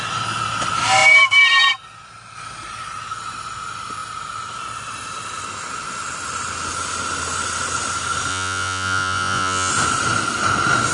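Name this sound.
steam locomotive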